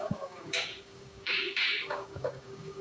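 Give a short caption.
Silicone push-pop fidget toy being pressed bubble by bubble.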